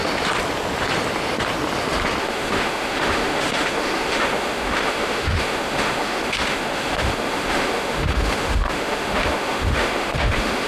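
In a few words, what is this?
footsteps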